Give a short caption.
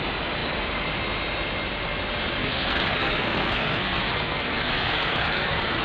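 Loud, steady roar of factory machinery noise filling a large workshop hall, even and unbroken with no distinct tones or knocks.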